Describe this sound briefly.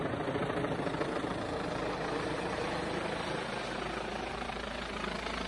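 Rescue helicopter flying low overhead, its rotor and turbine noise loud and continuous, with a slow sweeping shift in tone as it moves past and comes round.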